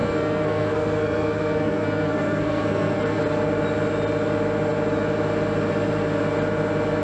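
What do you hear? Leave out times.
Liebherr LTM 1750-9.1 mobile crane's diesel running at a steady speed: an even drone with several steady whining tones over it, unchanging throughout.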